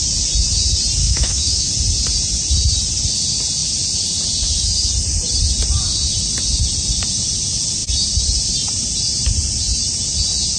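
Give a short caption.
A steady, high-pitched chorus of summer insects shrilling without pause, with soft low rumbles underneath.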